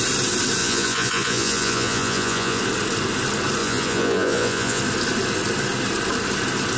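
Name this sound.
frying butter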